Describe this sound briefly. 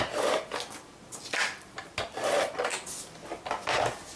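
Scotch Advanced Tape Glider (ATG tape gun) run along the edges of a cardstock mat to lay double-sided adhesive strips: several short noisy runs of the dispenser, with a few sharp clicks between them.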